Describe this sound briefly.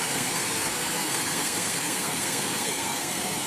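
A steady, even hiss with no distinct events, strongest in the high range.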